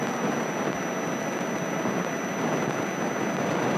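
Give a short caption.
Steady rushing cabin noise of a light airplane in flight.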